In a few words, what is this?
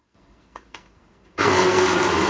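blender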